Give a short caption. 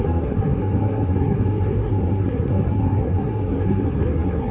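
Cabin noise of an Airbus A319-132 climbing out after takeoff, heard from a window seat over the wing. Its IAE V2500 turbofan engines run steadily as a loud, deep rumble with a steady hum and a fainter higher tone on top.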